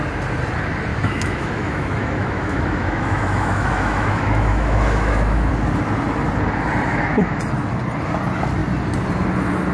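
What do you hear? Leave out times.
Street traffic: a motor vehicle's engine running close by.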